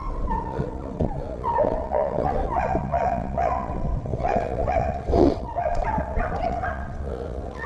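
A young dog yelping and whining over and over in short, high-pitched calls, the excited cries of a dog eager to chase the lure.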